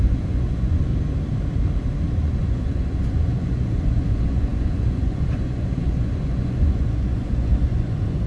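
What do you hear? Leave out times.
Steady low rumble of a Boeing 777-200 with Rolls-Royce Trent engines, heard from inside the cabin as the airliner taxis.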